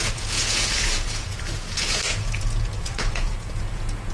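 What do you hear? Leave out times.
Plastic shopping bags crinkling and rustling in repeated bursts as a cat paws and pushes its head into them, with a few sharp clicks.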